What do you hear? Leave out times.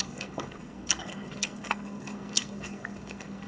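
Close-miked chewing of crispy glutinous-rice-battered sweet and sour pork, with many short sharp crunches and bites scattered throughout. A faint steady low hum runs underneath.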